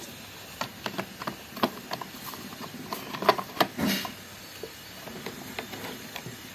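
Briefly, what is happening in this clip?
Plastic clicks and knocks as the parts of an Arno standing fan are handled: its motor housing, grille and blades. A scattering of sharp clicks, with a few louder ones among them.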